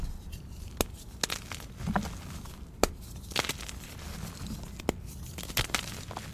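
Soft blocks of reformed gym chalk crushed and crumbled by hand in loose cornstarch and baby powder: a soft crunching with several sharp snaps and crackles as the chunks break apart.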